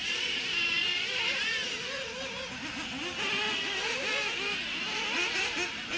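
Several 1/8-scale RC off-road buggies racing, their motors whining and swinging up and down in pitch as they speed up and slow down, several at once overlapping.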